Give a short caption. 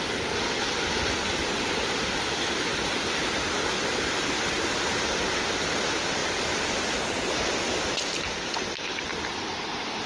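Shallow river running over rocks in small rapids: a steady rushing and babbling of water.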